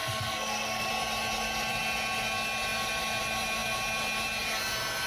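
Heat gun running steadily, blowing hot air to melt and smooth a paraffin wax lantern.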